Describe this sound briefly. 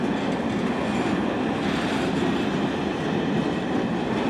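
Train running close by on the rails.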